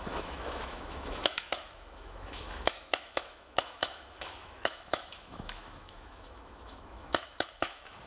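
Paintball markers firing: about a dozen sharp pops in quick runs of two or three, starting about one and a half seconds in.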